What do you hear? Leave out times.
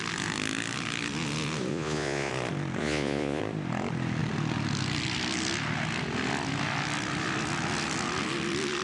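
Motocross motorcycle engines revving on the track, their pitch rising and falling with the throttle in a continuous loud drone.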